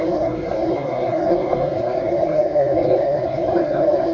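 Delhi Metro Airport Express Line train running at speed, heard from inside the carriage: a steady rumble with one steady tone over it.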